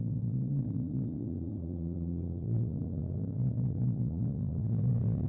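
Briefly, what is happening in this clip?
A low mechanical drone of several steady tones, like an engine or machine running.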